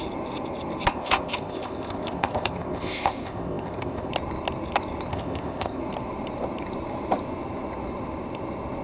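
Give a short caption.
Car driving along a wet street, heard from inside the cabin: steady engine and tyre noise, with irregular sharp clicks and ticks scattered throughout.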